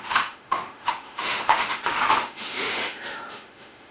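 A man's breathy, stifled laughter in short bursts.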